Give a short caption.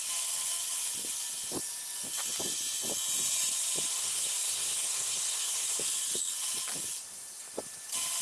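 Milling machine end mill cutting a slot in a metal block: a steady high-pitched cutting hiss over a faint steady whine, with many small ticks of chips flying off.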